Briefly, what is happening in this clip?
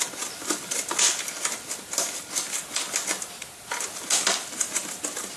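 A gerbil gnawing and tearing at a cardboard box: irregular crisp crackles and snaps, some in quick clusters, with short pauses.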